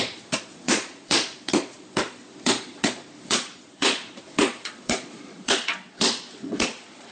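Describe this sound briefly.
Hands slapping and patting soda bread dough into a loaf.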